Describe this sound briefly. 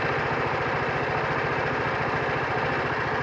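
Vespa GTV 300 ie's single-cylinder four-stroke engine idling steadily with an even, fast firing pulse, run while air is bled from the freshly refilled cooling system.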